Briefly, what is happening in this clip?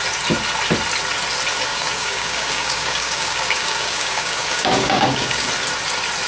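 Chopped onions sizzling steadily in hot oil in a pot as they fry toward brown, with a few short knocks.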